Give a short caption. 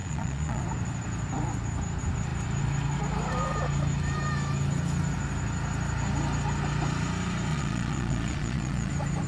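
Backyard hens clucking quietly now and then as they scratch and peck through a compost pile, over a steady low rumble.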